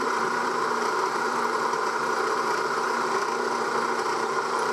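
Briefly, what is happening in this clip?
Milling machine running with an end mill cutting a slot in a metal bar: a steady, even machine noise with a faint constant hum.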